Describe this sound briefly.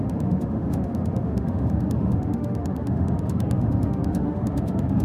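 Steady low rumble of engine and tyre noise inside the cabin of a 2013 Ford Explorer cruising along the highway.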